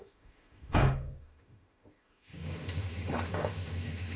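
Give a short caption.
A few knocks and one sharp, loud clack.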